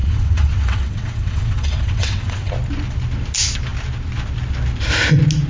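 A revolver gives a single sharp click about three and a half seconds in, over a low steady hum. A sharp intake of breath follows about a second and a half later.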